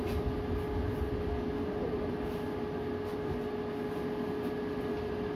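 Strong storm wind blowing and buffeting the microphone in low, rumbling gusts, with a steady hum running through it.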